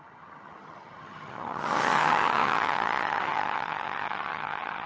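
A rushing noise that swells, bursts in loudly about one and a half seconds in, then slowly dies away, with a steady high tone underneath throughout.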